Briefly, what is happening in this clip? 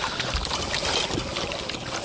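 Steady wind and sea noise on an open outrigger boat, with a few sharp knocks.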